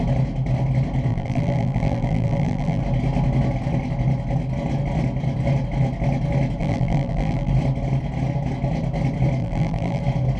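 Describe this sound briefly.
1969 Camaro SS V8 idling steadily through its exhaust while warming up after a cold start.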